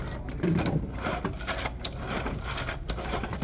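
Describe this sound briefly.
Small engine being turned over for a compression test: a run of irregular scraping and clattering noises with no engine firing.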